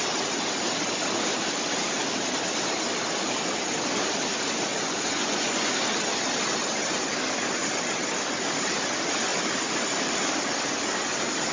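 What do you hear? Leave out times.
A bridge waterfall: a heavy sheet of water pouring from the bridge and splashing into the canal below, heard as a steady rushing noise.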